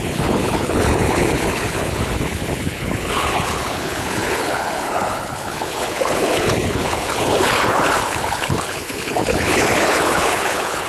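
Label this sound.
waves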